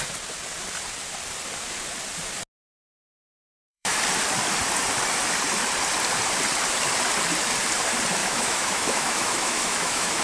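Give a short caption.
Small rain-fed waterfall and stream running over rocks.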